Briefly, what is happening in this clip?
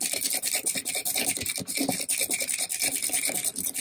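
A metal lock pick raked back and forth against the pin tumblers in the keyway of a Master Lock No. 3 padlock, a fast scratchy rasp of many small strokes.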